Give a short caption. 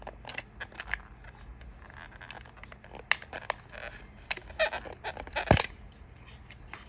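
Thin clear plastic blister packaging crackling and clicking as a 1:64 diecast model car is pried out of it by hand. A string of sharp crinkles and snaps.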